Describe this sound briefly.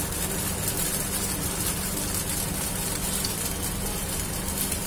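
Oreo-and-milk batter for a dora cake sizzling steadily as it cooks in a nonstick pan, bubbling up on top.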